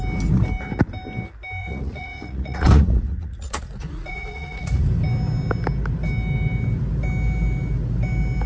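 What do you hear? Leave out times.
Keys and cab handling clicks.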